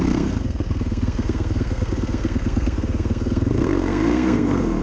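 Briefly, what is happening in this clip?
2020 Yamaha YZ450FX's 450cc single-cylinder four-stroke engine under a rider off-road, its revs rising and falling again and again as the bike accelerates and shifts.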